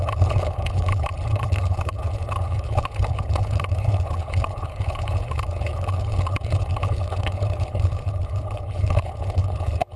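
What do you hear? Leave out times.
Mountain bike rolling along a dirt trail.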